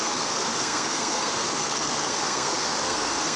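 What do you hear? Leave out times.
Steady outdoor background noise.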